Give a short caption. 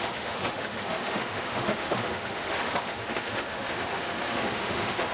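Heavy, wind-driven hail pelting down: a loud, steady din of countless small hits.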